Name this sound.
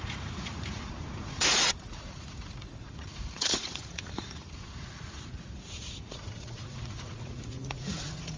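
crack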